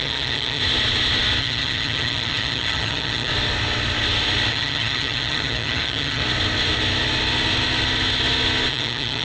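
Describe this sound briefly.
Honda TRX400EX quad's single-cylinder four-stroke engine running steadily at cruising speed, its note drifting slightly in pitch, with wind rumble on the helmet-mounted microphone.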